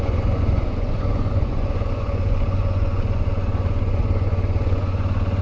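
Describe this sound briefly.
Adventure motorcycle's engine running at a steady pace while riding a dirt two-track, with a steady rush of wind and road noise over it.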